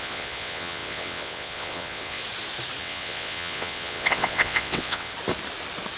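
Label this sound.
frying fish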